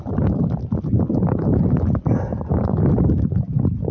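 Footsteps on brick paving mixed with dense, irregular rubbing and knocking from a hand-held phone being carried while walking.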